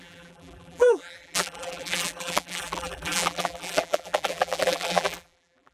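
Hand crosscut saw cutting through a log, a dense rasping noise full of sharp clicks that swells and eases with each stroke, starting about a second in and cutting off suddenly near the end. Just before it, a short grunt or exhale.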